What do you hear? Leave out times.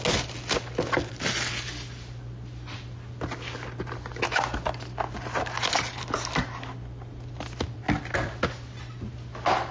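Foil-wrapped Obsidian football card pack and its packaging being handled.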